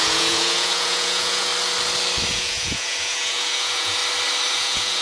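Electric angle grinder with a cutting disc switched on: its whine rises quickly to a steady high pitch and runs evenly, then is switched off just before the end.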